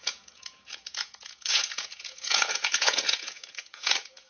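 The shiny foil wrapper of a Panini Contenders basketball card pack crinkling and tearing as the pack is opened and the cards are pulled out. It comes in irregular rustling bursts, loudest in the middle.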